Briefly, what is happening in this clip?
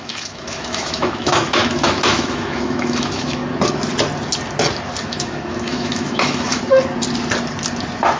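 Chicken curry cooking in a wet gravy in a non-stick pan.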